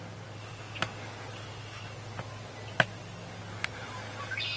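A few sharp ticks or snaps, the loudest about two and a half seconds in, over a steady low hum. Near the end a short high bird call sounds.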